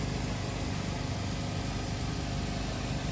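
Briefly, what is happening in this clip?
A small engine running steadily with an even hum that doesn't change pitch.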